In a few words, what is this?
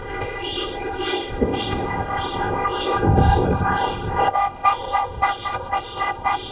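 car horn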